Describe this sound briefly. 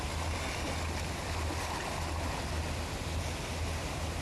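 Small sea waves washing and lapping among shoreline rocks, a steady watery hiss, with a low hum underneath.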